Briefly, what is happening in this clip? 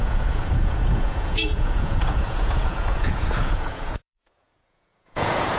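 Bajaj Pulsar motorcycle ridden on a country road, with wind rumble on the helmet-camera microphone over the engine.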